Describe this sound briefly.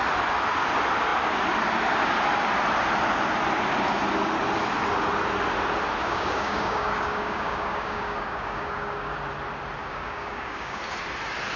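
Boeing 767-300ER's two General Electric CF6-80 turbofans running steadily at takeoff thrust during the takeoff roll.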